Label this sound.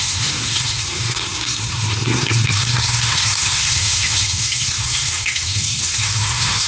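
deep frying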